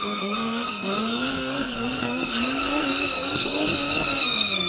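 Nissan Silvia S14 drift car with a 1JZ-GTE turbo straight-six held in a long drift: the tyres squeal in a steady high screech while the engine revs rise and fall under it. The engine note drops away near the end.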